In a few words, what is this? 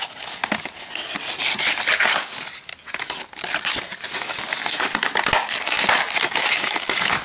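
plastic packaging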